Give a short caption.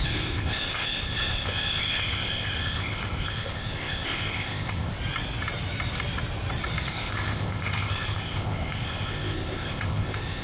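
Steady high-pitched drone of forest insects, over a continuous low rumble and faint scattered ticks.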